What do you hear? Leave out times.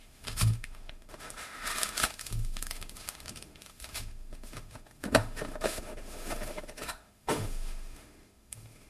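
Foil packs of 2021 Panini Prizm UFC trading cards, with the hobby box's wrapping, being torn open and crinkled by hand, mixed with short taps of packs and cards handled on the table.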